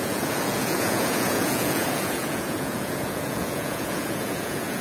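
Storm surf breaking and washing over a stony shore: a steady churning rush of waves and foam, swelling a little about a second or two in.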